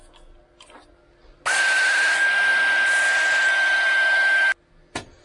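Handheld heat gun blowing for about three seconds, with a steady whine over the rush of air. It switches on and cuts off abruptly, shrinking heat-shrink butt connectors on spliced wires.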